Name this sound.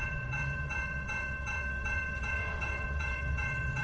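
crossing bell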